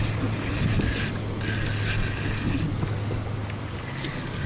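Wind buffeting the microphone of a body-worn camera: a rumbling noise with a steady low hum beneath it and a few soft knocks.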